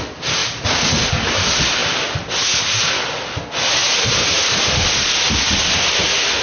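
SmartStick pole-mounted drywall angle sander rubbing sandpaper along a drywall inside corner. It goes in short back-and-forth scraping strokes, then one long steady stroke in the second half.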